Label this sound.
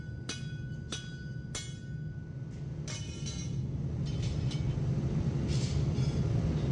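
hammer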